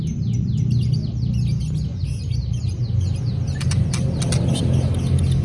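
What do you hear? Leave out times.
White-rumped shama (murai batu) calling in its cage.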